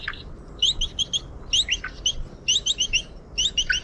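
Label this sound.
bird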